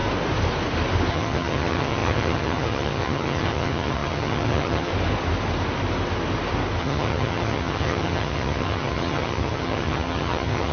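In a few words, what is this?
noise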